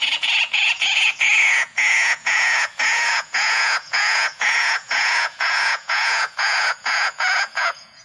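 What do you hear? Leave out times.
Waterhen (kurowak) calls played as a bird lure.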